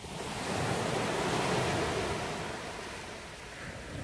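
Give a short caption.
Small sea waves breaking and washing up a sandy beach.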